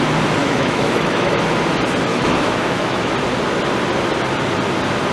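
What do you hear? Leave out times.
Steady, even rushing noise like a hiss, with no distinct events.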